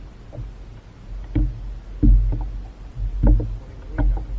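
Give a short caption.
Water slapping and knocking against a kayak's hull in irregular thumps over a low steady rumble.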